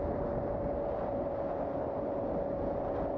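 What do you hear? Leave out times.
2007 Yamaha YZF-R6's inline-four engine pulling hard at high revs, with wind rushing over the microphone.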